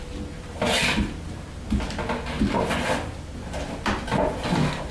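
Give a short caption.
A kitten playing on a carpeted cat tree with a sisal scratching post, batting at a hanging pom-pom toy: irregular scrapes, rustles and knocks from paws, claws and the toy against the post and platform.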